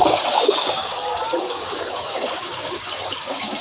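Pond water splashing and sloshing for about the first second, then a steady quieter trickle of running water.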